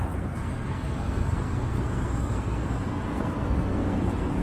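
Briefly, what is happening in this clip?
Steady road traffic noise from cars passing on a multi-lane road.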